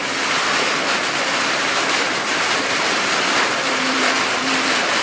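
Steady rain falling, an even hiss. A faint low hum joins about four seconds in.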